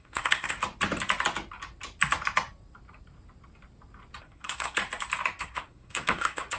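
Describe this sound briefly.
Fast typing on a Leobog K21 mechanical keyboard with clicky blue switches: dense runs of sharp keystroke clicks broken by short pauses.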